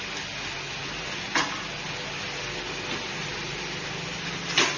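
Steady hiss with two sharp knocks, one about one and a half seconds in and a louder one near the end: a screen-door frame knocking against the doorway as one side is pushed and clipped into the opening.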